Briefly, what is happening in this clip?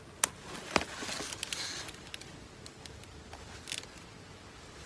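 Nylon netting of a fish trap being pulled and torn open by hand.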